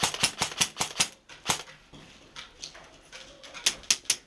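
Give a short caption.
Rapid airsoft fire: fast, irregular clusters of sharp cracks and clacks.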